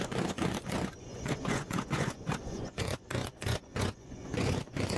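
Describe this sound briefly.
Hand hammer striking the aluminium (Birmabright) body panels of a Land Rover Series 2a.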